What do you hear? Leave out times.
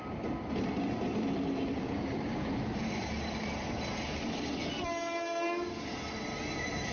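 Rajdhani Express train running past with its locomotive horn sounding.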